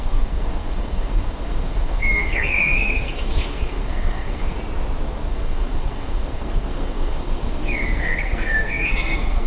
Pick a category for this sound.
Soundscapes > Nature